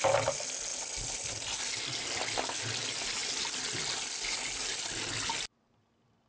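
Tap water running into a metal bowl of acorns as they are rinsed by hand, a loud, steady rush. It cuts off abruptly near the end, and a single sharp knock follows.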